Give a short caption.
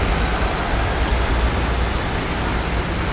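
Siren of a London Ambulance Service Mercedes-Benz Sprinter ambulance sounding a slow wail.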